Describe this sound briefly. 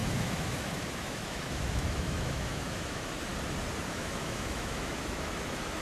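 Heavy rain pouring steadily during a severe thunderstorm, with thunder.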